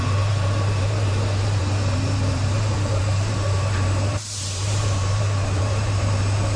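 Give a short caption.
Leather factory machinery running.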